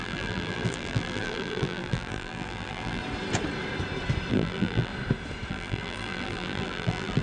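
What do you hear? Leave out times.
Passenger coaches of a locomotive-hauled train rolling past close by, their wheels clattering over the rail joints in a rapid stream of knocks.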